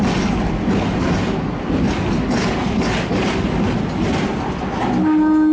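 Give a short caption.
Hong Kong double-decker electric tram running along its tracks, heard from inside the lower deck: a dense rumble of steel wheels on rail with repeated rattles.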